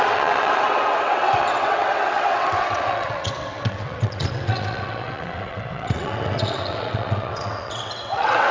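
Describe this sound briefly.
A basketball being dribbled and bouncing on a hardwood court, with people's voices calling out in the arena.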